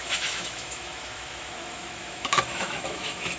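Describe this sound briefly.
A metal spoon clinking and scraping against a cooking pot in scattered groups of strokes, as when stirring, over a steady background hum.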